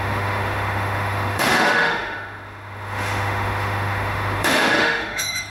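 Two sledgehammer blows on a driveshaft yoke, about three seconds apart, each a loud metallic clang with a ringing tail, hammering at a universal-joint cross that will not come out.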